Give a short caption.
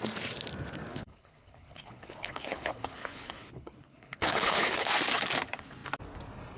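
A car tyre rolling slowly over small objects on asphalt and crushing them, in several short clips cut together: bursts of crunching and cracking.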